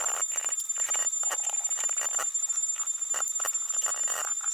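Sped-up sound of a paintbrush being worked over a wooden door: rapid, irregular scratchy strokes over a steady high-pitched whine.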